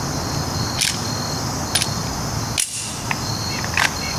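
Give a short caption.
Sharp clicks and clacks of a pistol being drawn and reloaded.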